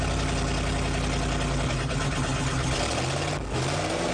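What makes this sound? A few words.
truck engine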